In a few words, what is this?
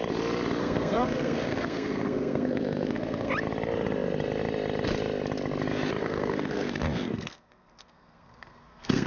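chainsaw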